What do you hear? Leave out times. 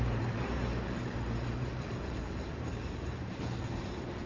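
JR KiHa 40/47 series diesel railcar pulling into the platform, its diesel engine rumbling low and steady over wheel and running noise.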